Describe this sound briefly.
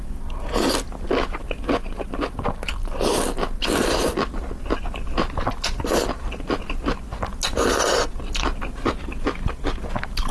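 Close-miked eating of napa cabbage kimchi and thin noodles: crisp crunching and wet chewing throughout, with a few longer slurps of noodles.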